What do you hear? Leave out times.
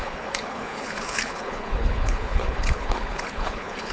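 Close-up chewing of soft rumali roti with curry.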